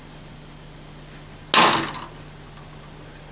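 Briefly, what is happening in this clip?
Ping-pong balls striking plastic cups and the table.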